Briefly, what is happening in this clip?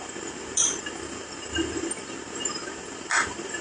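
A few faint, scattered clicks and taps of a spoon against the cake tray as its handle is dragged through the icing.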